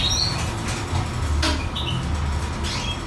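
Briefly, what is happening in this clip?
Hotpoint Ariston Aqualtis washer-dryer running with a low steady hum, as its test programme moves from spin to drying.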